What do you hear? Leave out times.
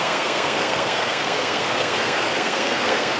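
Shallow river rushing and splashing over rocks and boulders in small rapids, a steady continuous rush of water.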